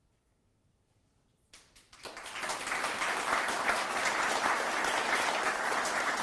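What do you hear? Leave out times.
Audience applauding.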